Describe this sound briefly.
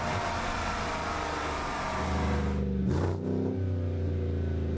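GMC Sierra's 5.3-litre V8, heard at the exhaust tip, running just after being started.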